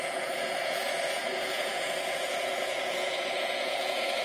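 Oxy-fuel torch flame blowing steadily into a melting dish, heating it to a red glow to fuse the glaze. The flame makes an even rushing noise with no change in pitch or strength.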